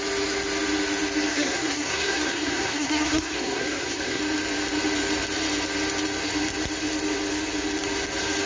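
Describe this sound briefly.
Electric arc welding on the inside of a large steel pipe joint, filling a wide gap in the seam.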